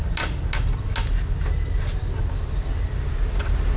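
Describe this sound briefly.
A plastic ballpoint pen tapping and knocking on a wooden desktop as a kitten bats at it.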